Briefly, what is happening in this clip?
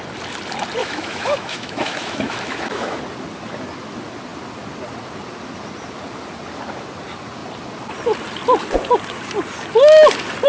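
Water splashing and sloshing as hands search the muddy shallows for shells.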